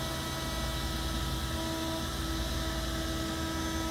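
MillRight Mega V Full Sheet CNC router running a cut in MDF: a steady high spindle whine over the even rush of shop-vac suction.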